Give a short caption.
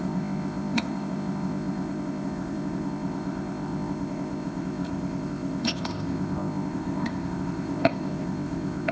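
Concrete pump truck's diesel engine running steadily, with a regular low pulsing underneath.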